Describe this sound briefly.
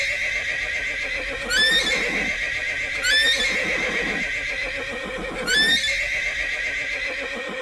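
A horse whinnying again and again.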